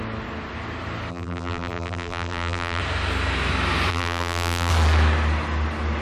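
A car driving past close by: engine and tyre noise build up over a few seconds, peak about five seconds in as it passes, then fall away, over a steady low engine hum.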